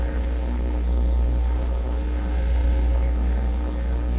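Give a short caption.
Steady low electrical mains hum with a stack of higher overtones, unchanging throughout.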